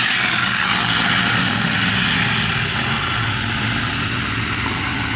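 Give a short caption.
A few light clicks and knocks.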